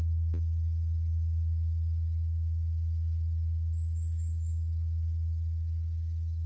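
Large Korean Buddhist temple bell (beomjong) humming on after a strike: one deep, steady tone slowly dying away. A few quick high chirps come about four seconds in.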